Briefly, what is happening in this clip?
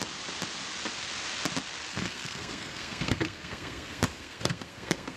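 Fireworks going off: a continuous crackle with many sharp bangs at irregular intervals.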